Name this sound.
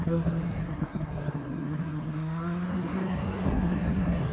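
snowmobile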